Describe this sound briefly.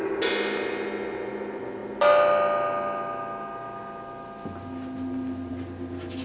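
Improvised metal percussion.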